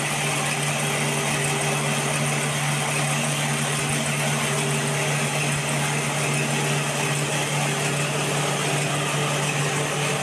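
Tyre buffing machine running steadily, the old tyre spinning against the rotating rasp as the worn tread rubber is buffed off for retreading. A constant low hum under an even hiss, with no change.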